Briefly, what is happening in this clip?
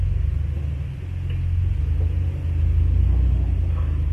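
Low rumble of an off-road vehicle's engine, swelling and easing a few times.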